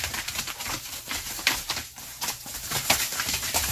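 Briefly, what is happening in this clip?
Jindo dogs play-fighting on a plastic tarp floor: irregular scuffling of paws and rustling of the tarp, with scattered clicks and knocks.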